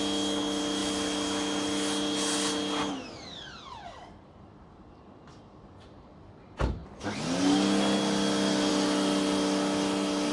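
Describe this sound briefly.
Electric pressure washer motor running with a steady hum and hiss of spray.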